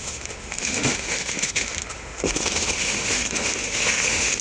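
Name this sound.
plastic packaging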